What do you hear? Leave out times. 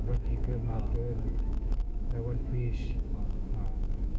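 Steady low drone of a moving car's engine and tyres heard inside the cabin, with a person's voice coming and going over it.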